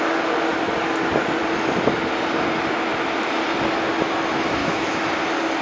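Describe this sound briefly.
Embraer E195's GE CF34-10E turbofan engines running at idle: a constant drone with a steady low hum and a faint high whine.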